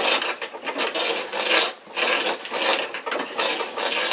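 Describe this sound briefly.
Hand-turned home-canning seaming key crimping a tin lid onto a glass jar.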